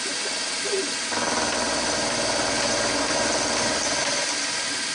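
Milling machine with a small end mill taking a pass along a conrod blank: a steady machine hum, with a louder, rougher cutting drone that comes in about a second in and stops about a second before the end.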